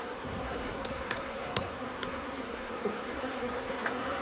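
Many honeybees buzzing in flight around a just-installed package colony, a steady drone of wings with a few faint ticks in the first couple of seconds.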